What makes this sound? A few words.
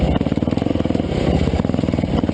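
dirt bike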